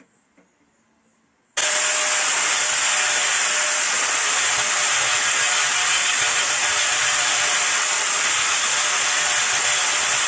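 Loud, steady rushing hiss of a motor-driven air blower running flat out. It starts abruptly about one and a half seconds in and spins down with a falling pitch near the end.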